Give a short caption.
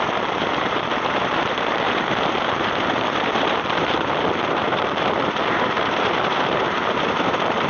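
Go-kart engine running at speed under a dense crackling wind rush on the onboard camera's microphone, swelling and easing slightly through the lap.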